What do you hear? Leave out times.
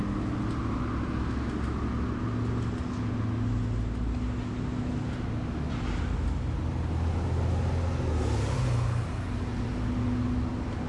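Steady road traffic.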